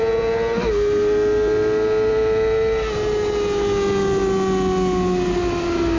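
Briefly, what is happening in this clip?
Yamaha YZF-R6's 600cc inline-four engine, fitted with an Akrapovic exhaust, running at high revs under race load. The pitch sags and climbs as the bike goes through corners and straights.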